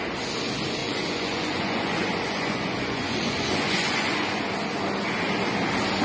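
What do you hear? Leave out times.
Electric overhead bridge crane (Diapem, 15-tonne, with motorised hoist and trolley) running while it lifts a steel coil: a steady mechanical rumble and hiss of the hall.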